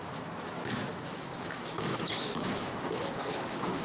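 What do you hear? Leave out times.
A basketball being dribbled on a hard concrete court.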